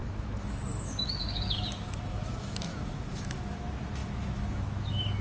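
Small birds chirping faintly in short high calls, a few at the start, again about one and a half seconds in and near the end, over a low steady background hum.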